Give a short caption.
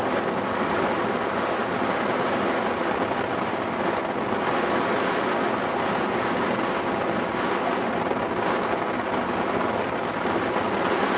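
Steady, loud rush of airflow over the microphone of a camera mounted on a hang glider in flight.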